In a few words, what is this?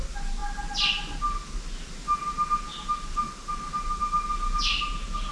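flute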